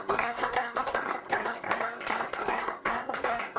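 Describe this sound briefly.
Applause from the guests: many hands clapping, a dense steady run of claps.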